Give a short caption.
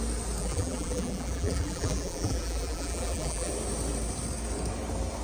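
Kato N scale model tram running steadily around the track: a faint hum of its small motor and wheels under a steady hiss.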